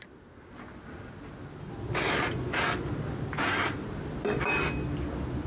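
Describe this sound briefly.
Aerosol ether can spraying in a few hissing bursts.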